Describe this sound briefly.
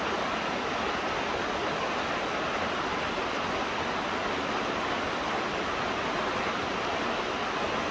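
Mountain waterfall cascading over rock ledges into a plunge pool: a steady, loud rush of falling water.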